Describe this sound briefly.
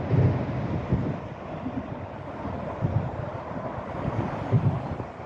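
Wind buffeting the microphone in irregular gusts over a steady rush of road traffic on the concrete bridge overhead.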